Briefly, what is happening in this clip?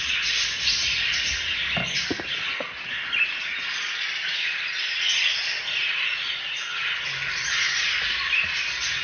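Budgerigars chattering and chirping without a break, a dense warbling mix of short calls and squawks, with a couple of brief soft low thumps.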